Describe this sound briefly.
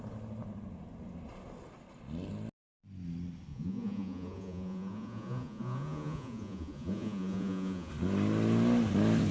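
Proton Satria 4WD turbo rally car at speed, its engine revving up and dropping again and again as it shifts through the gears and lifts off for corners.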